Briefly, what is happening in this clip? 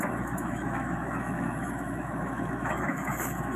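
XCMG XE75DA mini excavator's diesel engine running steadily as the machine digs in wet mud, a constant low drone.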